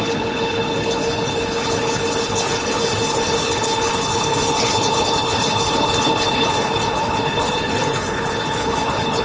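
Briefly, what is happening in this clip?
WRD 180 H horizontal boring and milling machine's milling cutter cutting steel.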